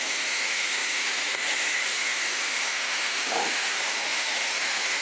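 Vegetables sizzling steadily in hot oil in a kadai as fried cauliflower florets and potato pieces are added to the pan.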